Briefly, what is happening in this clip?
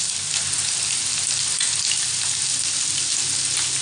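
Potato-and-minced-meat croquettes sizzling in shallow hot oil in a nonstick frying pan, a steady hiss with many small crackling pops.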